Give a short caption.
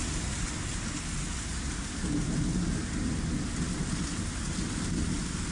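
Thunder rolling through a thunderstorm over steady rain.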